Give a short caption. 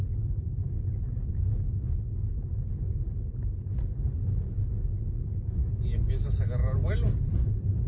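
Steady low rumble of a car driving on a rough road, heard from inside the cabin.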